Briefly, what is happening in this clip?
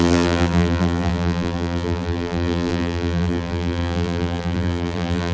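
Canadian National freight train's covered hopper cars rolling past, their wheels running steadily on the rails.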